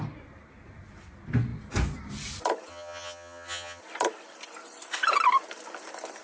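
Refrigerator being rummaged for eggs, with a couple of knocks about a second in, then sharp taps of eggs being cracked on the rim of a glass bowl, the loudest a little before four seconds in.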